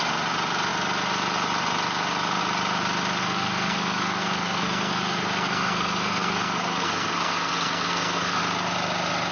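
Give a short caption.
Small engine running steadily, driving a shredder as coconut palm fronds are fed in and chopped into fibre, with scattered crackle from the cutting.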